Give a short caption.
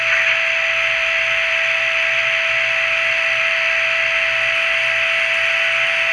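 Märklin Krokodil model locomotive's sound decoder playing a steady electric running hum with a constant whine through the model's small speaker.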